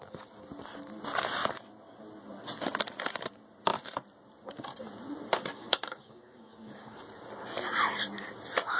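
Irregular close-up crinkling and crackling with scattered sharp clicks.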